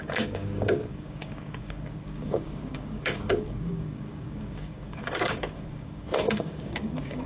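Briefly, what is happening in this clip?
Scattered sharp clicks and light knocks, about ten over the stretch, from hands handling small parts and wires while bridging the air washer's water-level contacts, with a faint low hum underneath.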